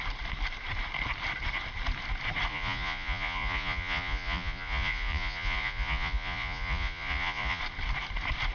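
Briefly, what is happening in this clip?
Wind and movement rumbling on the microphone of a body-worn camera, with footsteps crunching irregularly on a dirt and gravel trail.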